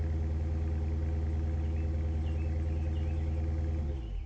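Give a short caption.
2016 Dodge Challenger Scat Pack's 6.4-litre HEMI V8 idling steadily through its exhaust.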